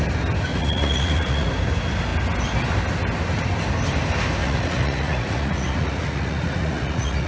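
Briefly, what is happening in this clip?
A train rolling past with a steady rumble of steel wheels on rails.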